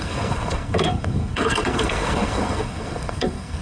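Hand tools and hardware knocking and clicking while a bracket is fastened with small machine screws and lock nuts: a loud knock about a second in, a quick run of clicks soon after, and another knock near the end.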